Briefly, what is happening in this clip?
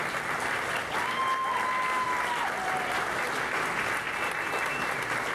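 A concert audience applauding steadily and loudly.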